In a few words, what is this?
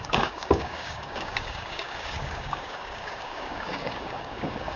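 river water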